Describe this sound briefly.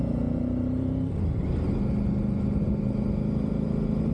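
Triumph Tiger motorcycle engine running on the move.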